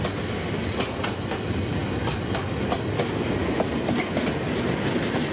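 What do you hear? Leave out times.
Network Rail Rail Head Treatment Train passing close by: its tank wagons rumble and clatter over rail joints and points with many sharp clicks.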